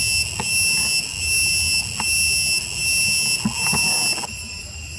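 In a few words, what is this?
insects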